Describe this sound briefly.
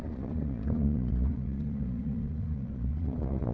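A Scion FR-S rolling at low speed, heard from outside by the rear wheel: engine and tyre noise with a few sharp clicks from the rear drive axle. The owner takes this ticking for a failing axle or CV joint.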